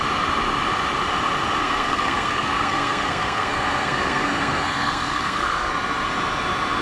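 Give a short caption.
Handheld electric heat gun running steadily, its fan blowing hot air to push wet epoxy resin across a poured painting. A constant, even rush of air.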